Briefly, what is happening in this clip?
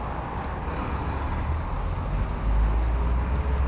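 Outdoor street traffic noise, a steady low rumble of passing vehicles that swells briefly.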